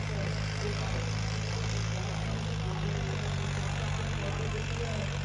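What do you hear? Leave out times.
John Deere 5310 tractor's diesel engine working hard at full throttle as it drags a cultivator through the soil, a steady, loud low drone.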